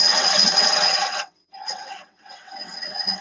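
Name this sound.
wood lathe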